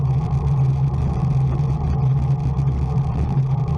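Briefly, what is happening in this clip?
Steady, unchanging drone of road and wind noise from a vehicle travelling at a constant speed of about 46 km/h, dominated by a low hum.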